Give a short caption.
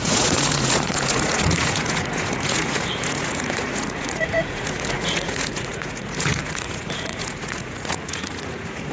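Plastic carrier bag rustling and crinkling as it is carried, mixed with scattered clicks and knocks from footsteps and handling.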